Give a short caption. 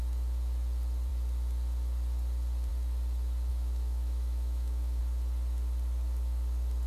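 Steady electrical mains hum, a loud low buzz with a row of higher overtones, unchanging throughout.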